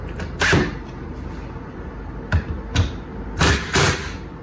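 Cordless drill driving screws into a wooden mount in short bursts: five brief, sharp knocks, the last two close together near the end. The screws are being snugged gently so they don't pull the swivelling light out of position.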